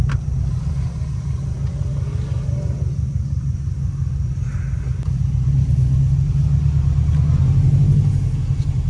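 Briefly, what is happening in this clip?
Subaru flat-four engine and tyre noise heard from inside the cabin while driving: a steady low drone that rises and falls with the throttle.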